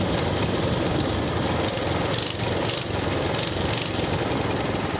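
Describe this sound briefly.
Minibike's small single-cylinder engine running while riding.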